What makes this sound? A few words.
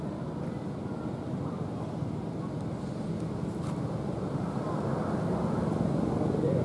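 traffic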